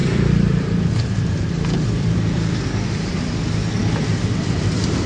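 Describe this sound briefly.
A steady low engine rumble.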